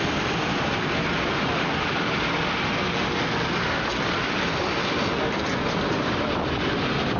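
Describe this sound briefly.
San Francisco cable car running along its track: a loud, steady rumble and rattle of the car on the rails.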